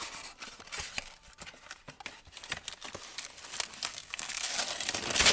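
A small cardboard mailing box being opened by hand: flaps rubbing and popping free, with crinkling of the brown packing paper inside. The loudest crinkling comes near the end.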